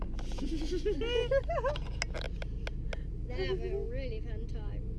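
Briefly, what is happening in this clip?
Steady low rumble of a car with its engine idling, heard from inside the cabin.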